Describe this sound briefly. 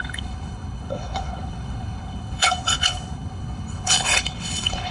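Metal camp cookware being handled and set down on an aluminium camp table.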